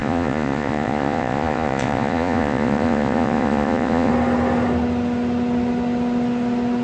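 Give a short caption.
Union BFT 90 CNC table-type horizontal boring and milling machine running with a steady hum.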